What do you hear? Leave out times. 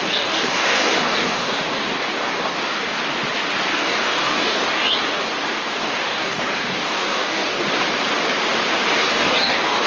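Sea surf washing into a rocky, pebble-lined cove: a steady rush of waves.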